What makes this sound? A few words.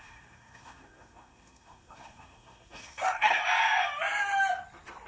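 chicken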